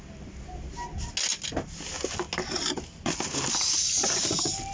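Packaging being handled: a cardboard box and plastic wrapping rustle and knock, with a few sharp clicks and taps and a denser rustle about three and a half seconds in.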